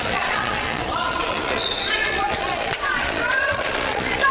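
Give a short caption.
Basketball game in an echoing gym: a ball dribbled on the hardwood floor, sneakers squeaking and spectators chattering and calling out throughout.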